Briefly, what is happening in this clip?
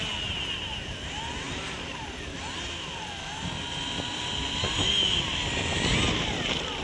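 Electric motor and propeller of an E-flite Maule M7 RC plane whining as it taxis after landing, the pitch rising and falling with the throttle.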